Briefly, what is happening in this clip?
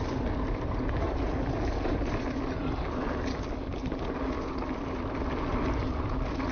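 Mountain bike descending a dirt singletrack: steady wind rush on the camera microphone over the rolling of knobby tyres, with frequent short clicks and rattles from the bike over bumps.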